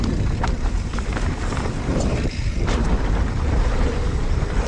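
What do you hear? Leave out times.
A mountain bike riding down a dirt trail.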